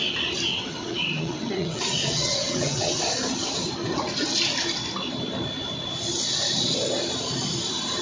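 Tap water running into a plastic feeding bottle and splashing into a stainless steel sink as the leftover milk is rinsed out. The flow stops and starts a few times.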